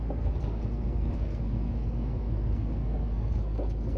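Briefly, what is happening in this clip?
Truck engine and road noise heard from inside the cab while driving at speed: a steady, even low drone.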